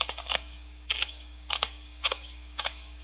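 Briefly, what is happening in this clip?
Mouth sounds of chewing and swallowing a mouthful of slushy mango shaved ice mixed with milk.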